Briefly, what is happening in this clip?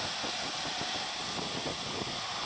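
Two Fendt Vario tractors under heavy load pulling a Panter deep plough: a steady engine drone with an irregular crackle running through it as soil is torn up and turned.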